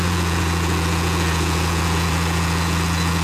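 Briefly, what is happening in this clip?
Diesel engine of heavy earthmoving machinery running steadily, its pitch sagging briefly and recovering a few times as the load changes.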